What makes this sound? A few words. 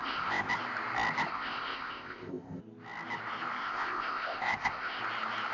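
animal chorus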